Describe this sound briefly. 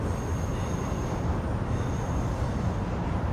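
Double-stack intermodal freight cars rolling past: a steady rumble and rattle of wheels on the rails. High-pitched wheel squeal comes and goes several times.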